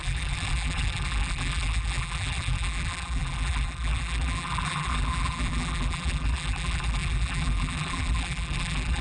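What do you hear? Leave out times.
Cruiser motorcycle engine running at riding speed, heard from the rider's seat over a steady low rush of wind on the microphone. The engine note rises a little a few times as the throttle opens.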